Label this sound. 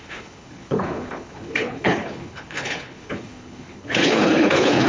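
water tank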